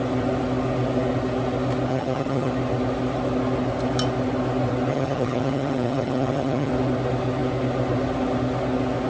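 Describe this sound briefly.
A steady machine hum, like an appliance motor or fan running. A few faint metal clinks come from a ladle against the pot and bowl as soup is served.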